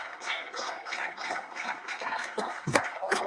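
Scattered hand clapping from a few people in a small congregation, irregular claps with a short louder flurry about two and a half seconds in, and a faint voice or two underneath.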